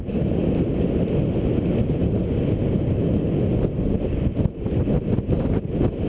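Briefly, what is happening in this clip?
Wind buffeting a GoPro's microphone while coasting fast downhill on a bicycle, a steady dense noise heavy in the low end and unbroken throughout.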